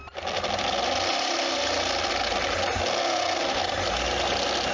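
Power drill running a step drill bit through a sheet-metal panel, cutting and widening a hole. It sets in about a third of a second in and then runs steadily.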